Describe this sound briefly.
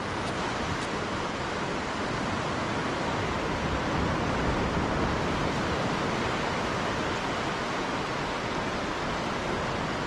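Steady rushing noise of wind and distant surf.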